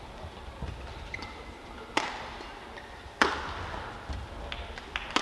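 Badminton rackets striking a shuttlecock during a rally: two sharp hits about a second and a quarter apart near the middle, then a fainter one near the end.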